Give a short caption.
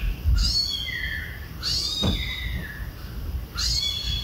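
A very young kitten mewing, played through laptop speakers.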